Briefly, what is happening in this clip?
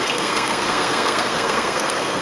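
A large-scale garden-railway train running on its track with a steady noisy rumble.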